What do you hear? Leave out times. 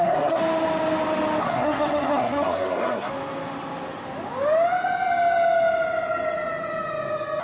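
Fire engine siren wailing.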